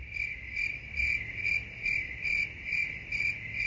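A cricket chirping steadily, short high-pitched chirps repeating about two and a half times a second.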